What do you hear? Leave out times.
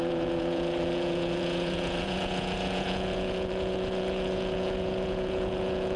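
1951 HW Alta-Jaguar's Jaguar straight-six running on track, heard from its open cockpit.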